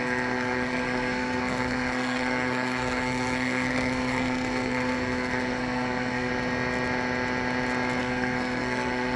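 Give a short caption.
Electric motor and propeller of an RC model plane, heard from a camera on board.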